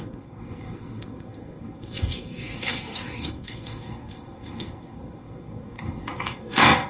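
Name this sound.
bathroom scale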